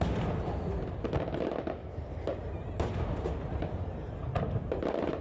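Aerial firework shells bursting in an uneven series of sharp bangs over a constant low rumble, the loudest bang just after the start. About four and a half seconds in comes a quick run of pops.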